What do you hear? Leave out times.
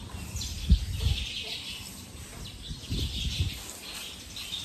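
Small birds chirping on and off over a low steady rumble.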